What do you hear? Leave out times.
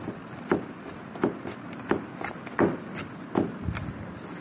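Kitchen knife chopping pan-roasted almonds on a wooden cutting board: irregular, sharp knocks as the blade cuts through the nuts and hits the board.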